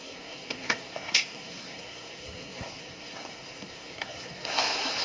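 RCA cable plug being pushed onto an amplifier's rear input jack: a few sharp clicks and rubbing about a second in, then scattered small ticks. Near the end a louder steady rushing noise comes in.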